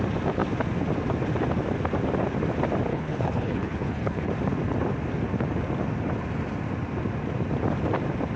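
Wind from a moving car buffeting the microphone: a steady, dense rushing noise with a heavy low rumble and small irregular gusts, mixed with the car's road noise.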